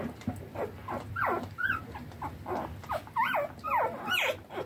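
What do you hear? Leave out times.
Newborn wire-haired dachshund puppies squeaking and whimpering in many short cries that bend up and down in pitch, overlapping as the hungry litter jostles for teats to nurse.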